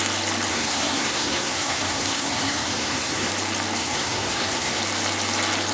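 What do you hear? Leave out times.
Chicken hearts and paste sizzling in hot oil in a granite-coated frying pan, with the spatula knocking and scraping against the pan as they are stirred.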